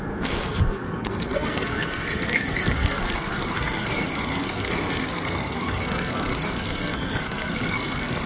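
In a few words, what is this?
squeal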